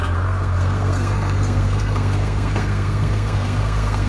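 Jeep engine running steadily with a low drone while driving over a rough gravel mountain track, heard from inside the moving jeep.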